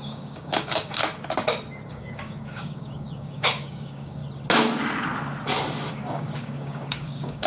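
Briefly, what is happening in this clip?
CZ 455 bolt-action .22LR rifle firing Geco Rifle Match ammunition.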